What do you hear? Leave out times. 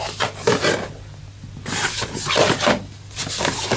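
Cardboard phone box handled and turned over in the hands.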